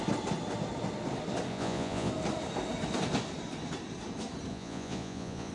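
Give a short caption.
A subway train pulling out of the station.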